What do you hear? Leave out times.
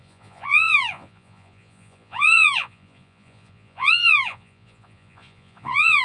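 Newborn kitten crying.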